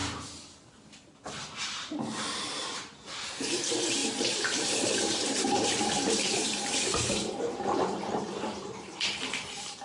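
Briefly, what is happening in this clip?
Bathroom tap running into a sink in two long spells, with splashing as water is used at the basin.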